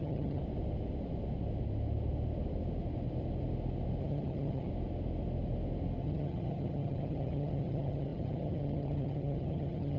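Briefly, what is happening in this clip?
Cessna 172's piston engine and propeller droning steadily inside the cabin as the plane descends on final approach.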